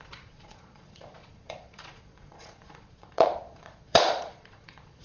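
3M Peltor HY80 silicone gel ear cushion being pressed and worked around a ComTac XP ear cup by hand: soft rubbery rustling and small clicks, then two sharp, loud clicks less than a second apart past the middle, the cushion's rim snapping into place on the cup.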